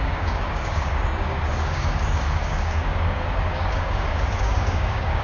вулиця Олени Теліги, Київ, Украина - Voices birds & noises street in Kiev
Пение птиц, шум улицы
Kyiv, Ukraine, 5 September 2018, ~11:00